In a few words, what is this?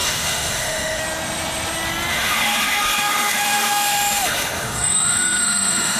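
RC boat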